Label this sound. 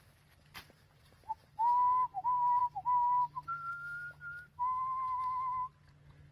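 whistling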